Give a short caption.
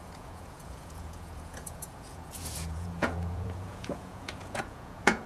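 Scattered, irregular sharp clicks and knocks of a mountain bike's SRAM NX Eagle 12-speed rear drivetrain and crank being handled.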